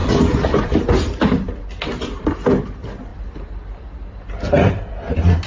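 Small cardboard boxes being handled and set down into a cardboard carton: irregular knocks and rustling, with the sharpest knock a little before the end.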